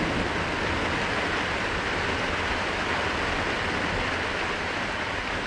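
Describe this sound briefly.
Steady heavy rain.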